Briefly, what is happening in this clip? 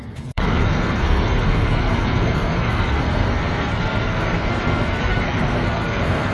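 A few clicks and knocks over a low hum.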